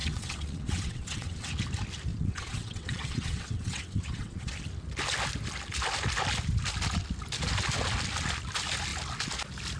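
Shallow water sloshing and splashing in irregular bursts over a low rumble, busier in the second half.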